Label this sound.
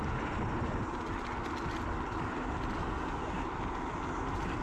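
vehicle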